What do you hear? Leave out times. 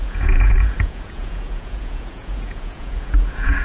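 Rustling and handling knocks as a rifle with a mounted camera is carried through long grass, in two spells.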